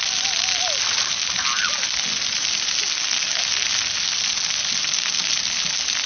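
Splash pad water jets spraying and spattering onto wet concrete: a steady hiss, with children's voices faintly in the background.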